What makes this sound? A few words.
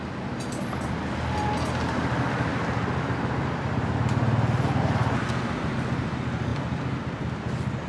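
vehicle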